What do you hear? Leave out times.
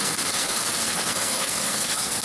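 Heavy rain falling steadily, with streams of water pouring down and splashing onto leaves.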